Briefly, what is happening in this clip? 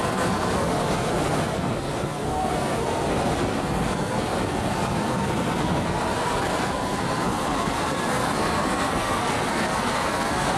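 Ariel Atom at speed: wind rushes over the open cockpit and the engine's whine climbs slowly in pitch.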